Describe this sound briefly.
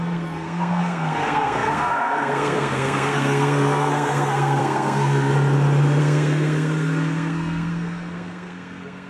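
Nissan Micra rally car's four-cylinder engine revving hard as the car drives past at racing speed, heard in three separate passes.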